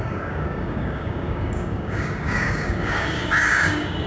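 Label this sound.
crow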